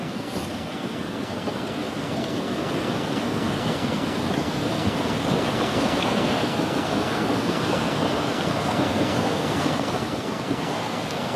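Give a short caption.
Steady rushing of wind and lake waves.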